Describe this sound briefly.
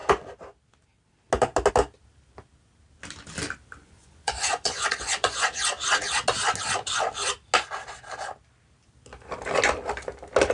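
Plastic toy fruit held together with velcro being sawn and pulled apart with a toy knife on a wooden cutting board.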